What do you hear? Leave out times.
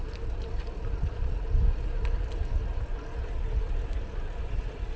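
Riding a mamachari city bicycle: a steady low rumble of tyres on the road and wind on the microphone, with a faint steady hum and a few sharp clicks and rattles along the way.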